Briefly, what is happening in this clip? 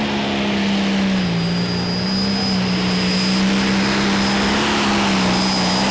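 John Deere 6030 limited pro stock pulling tractor's turbocharged diesel engine at full throttle on a pull, a high turbo whistle over the engine.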